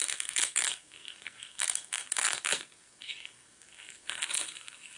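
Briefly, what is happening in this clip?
Hook-and-loop (Velcro) tape and patches being peeled apart by hand: many short rasping rips at an uneven pace.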